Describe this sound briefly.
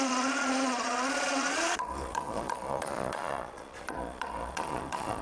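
Electric hand drill boring into wood.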